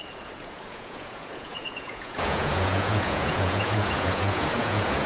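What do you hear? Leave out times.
Gentle flowing river water with a few faint high chirps.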